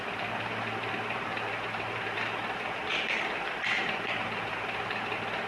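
Steady low background hum, with a few light clicks from plastic beads and thread being handled as beads are strung for a bracelet; the sharpest click comes a little under four seconds in.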